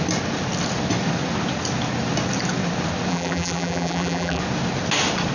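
A person eating with her fingers: soft chewing and small wet ticks and clicks, with one sharper, louder smack about five seconds in.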